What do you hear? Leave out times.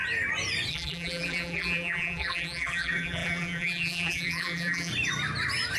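White-rumped shamas singing: a fast, continuous stream of varied chirps, trills and whistled glides, several birds overlapping.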